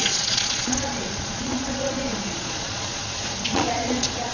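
Onions and freshly added spice powders sizzling in hot ghee and oil in a steel kadai. The hiss is loudest at the start and dies down within about a second. A steel slotted ladle scrapes and clinks against the pan as the spices are stirred, with one sharper clink near the end.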